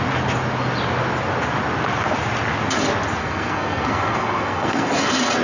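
A few scattered metal knocks and clicks from handling the open metal smoker cabinet, the loudest about two and a half seconds in, and a short rattling clatter near the end, over a steady background hiss.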